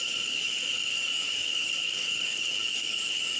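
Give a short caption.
Steady high-pitched drone of an insect chorus, unbroken.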